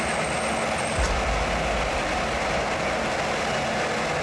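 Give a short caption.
Ecolog forestry harvesters running with a steady diesel drone.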